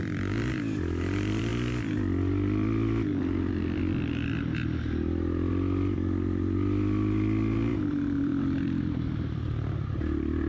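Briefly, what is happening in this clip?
Honda Tornado trail bike's single-cylinder engine being ridden, its pitch rising and falling with the throttle.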